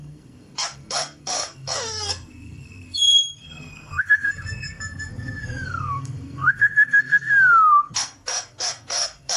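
Male Indian ringneck parakeet calling: a run of short harsh squawks, then two long level whistles that each slide down at the end, then five more quick squawks near the end.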